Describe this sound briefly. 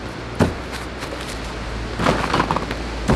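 Mini trampoline bounces and landings on grass during backyard freerunning.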